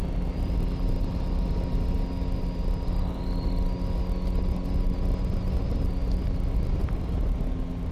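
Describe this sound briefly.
Yamaha Tracer 9 GT's three-cylinder engine running at a steady cruise, with steady wind and road rumble over the mounted camera.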